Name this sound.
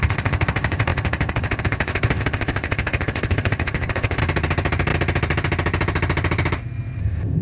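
machine gun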